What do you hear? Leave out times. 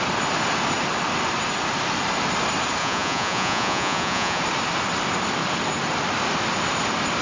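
English Electric Lightning's twin Rolls-Royce Avon turbojets running at taxi power, a steady loud jet roar with a thin, high, steady whine over it.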